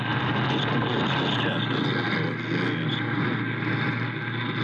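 Pioneer car stereo's AM tuner on 1540 playing a weak, noisy station. Steady static and a low hum sit over faint, muffled programme audio.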